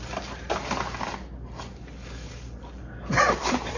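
Packet of dry sausage seasoning rustling and crinkling as it is shaken out into a glass bowl, with light clicks and the soft patter of the powder.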